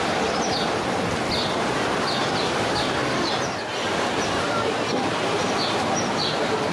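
A small bird chirping repeatedly, short high chirps coming about once or twice a second, over a steady wash of sea and wind noise. A brief sharp sound stands out a little before five seconds in.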